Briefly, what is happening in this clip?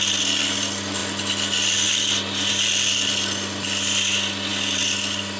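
Walnut wood being filed or rasped by hand in repeated scraping strokes with short gaps between them, over a steady low hum.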